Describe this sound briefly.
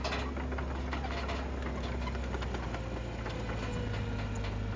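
Heavy diesel earthmoving machinery running steadily with a deep hum.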